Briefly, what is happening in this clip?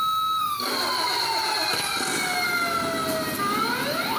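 Siren sound from the sound module of an MN D90 1/16 RC Defender, wailing in cycles that rise quickly, hold.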